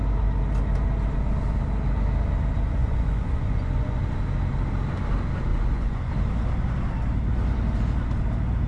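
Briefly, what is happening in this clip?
Heavy truck's diesel engine running at low speed, a steady low drone, as the truck rolls slowly through a parking area.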